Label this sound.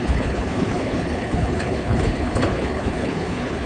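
impact wrench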